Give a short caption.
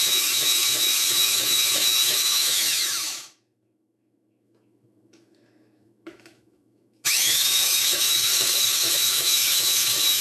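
Electric stick blender running steadily with a high motor whine as it mixes muffin batter in a plastic bowl.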